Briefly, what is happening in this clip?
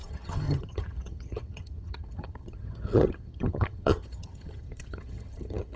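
A person chewing and crunching food close to the microphone: a steady, dense run of small crunches and mouth clicks.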